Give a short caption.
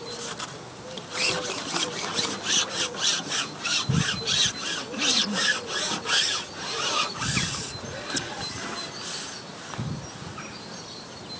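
Carbon fishing pole being shipped back out hand over hand.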